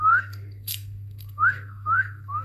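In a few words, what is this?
whistle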